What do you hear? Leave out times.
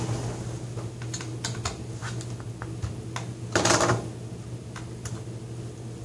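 Small screwdriver working the bezel screws on a laptop's plastic screen bezel.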